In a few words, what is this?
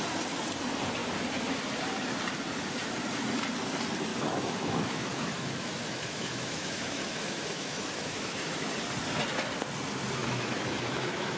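rain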